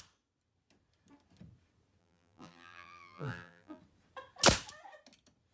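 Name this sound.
nail gun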